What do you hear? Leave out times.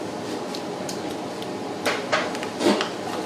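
Tableware clinking against dishes during a meal: scattered light clicks and taps, a few ringing briefly.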